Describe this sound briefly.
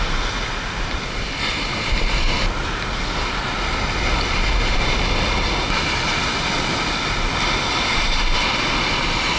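Waves breaking and washing up a sandy shore, with wind buffeting the microphone in a low rumble; a few louder swells of surf come and go.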